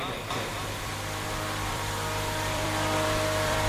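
Harmonium holding a steady chord as a drone, growing slowly louder.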